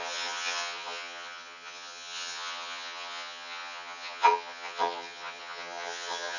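Eggs sizzling as they fry in a cast-iron skillet, with a spatula scraping and tapping the pan as they are turned. A sharp knock about four and a half seconds in is the loudest sound.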